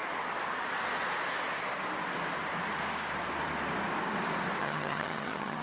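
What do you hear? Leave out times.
Road traffic passing on a busy avenue.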